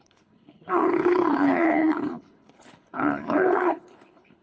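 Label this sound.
camel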